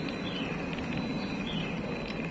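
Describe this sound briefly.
Light metallic clinks and taps as steel pieces (a hinge barrel, a thin steel rod and a welding electrode) are handled and set against round steel pipes.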